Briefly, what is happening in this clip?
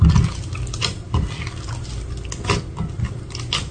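Clear slime being mixed and worked, giving off a steady run of irregular sticky clicks and crackles.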